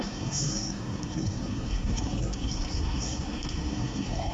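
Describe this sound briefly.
Open fire in a barbecue grill burning a heap of electrical cables and plugs, the insulation crackling and popping.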